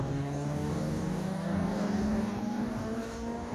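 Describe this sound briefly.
Turbocharged SR20DET four-cylinder engine of a Datsun 1600 under way.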